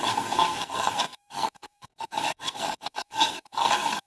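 Spoon stirring and scraping in a bowl of milk and sugar to dissolve the sugar; faint scraping in short stretches with brief gaps.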